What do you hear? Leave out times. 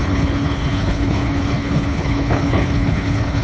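Cabin noise of a Bombardier Flexity 2 tram running between stops: a steady rumble of the wheels on the rails with a constant hum, and a few faint knocks.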